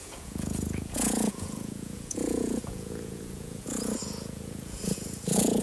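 Domestic cat purring close to the microphone, in soft pulses with its breaths, roughly one a second.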